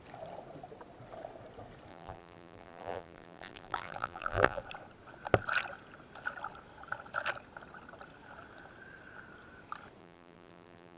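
Water splashing and sloshing around a speargun-mounted camera as a freediving spearfisher surfaces and dives again, with sharp knocks of gear against the camera. A steady high tone runs through the middle for about six seconds and cuts off suddenly.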